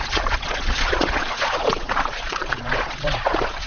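Bare feet splashing and sloshing through shallow muddy floodwater, in quick irregular splashes.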